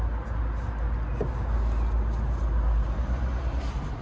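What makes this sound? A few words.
car engine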